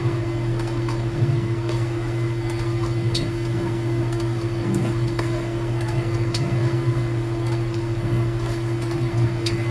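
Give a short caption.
Steady low hum with scattered clicks of a computer mouse and keyboard being worked.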